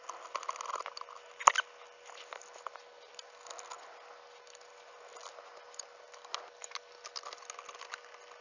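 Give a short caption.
Scattered small clicks and taps of metal parts being handled as the finned rear heatsink panel of a Sony SL-C9 Betamax is worked back onto its chassis.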